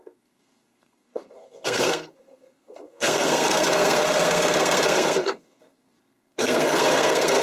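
Serger (overlock machine) running at speed, stitching elastic onto the folded edge of spandex fabric. It makes a brief blip first, then two steady runs of about two and three seconds with a pause between. A few faint handling clicks come before the first run.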